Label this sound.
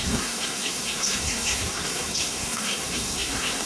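bird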